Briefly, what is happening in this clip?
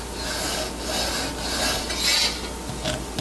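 Pencil drawing layout lines on ash wood along a steel rule: a series of short scratchy strokes.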